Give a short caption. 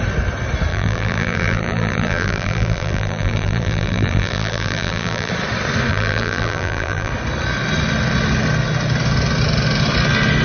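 A small dirt bike's engine runs as the bike rides around, its pitch rising with each rev.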